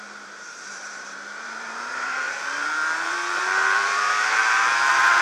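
600 cc supersport racing motorcycle engine from on board, running at low revs through a corner, then rising steadily in pitch and loudness as the bike accelerates out. A quick upshift comes near the end.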